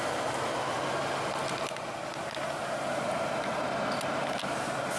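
Steady hum and air noise inside a parked car's cabin, with a few light clicks around the middle.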